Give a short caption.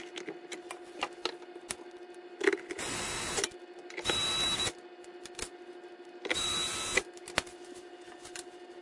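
Handling and clattering of a reef light's metal housing and LED panel.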